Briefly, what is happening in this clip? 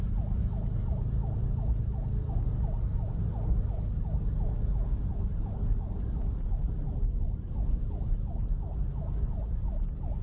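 Police car's engine and road noise from inside the cabin during a high-speed pursuit, under a siren yelping rapidly over and over.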